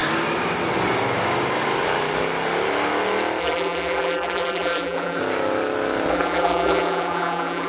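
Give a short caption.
An early Chevy van's engine at full throttle on a quarter-mile drag run.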